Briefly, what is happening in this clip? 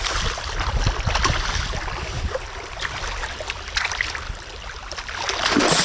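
Wind rumbling and buffeting on a small action-camera microphone, with faint crackles, over calm, small waves washing onto the sand.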